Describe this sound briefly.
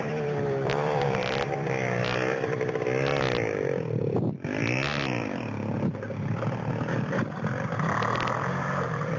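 Engine of an off-road vehicle revving up and down repeatedly.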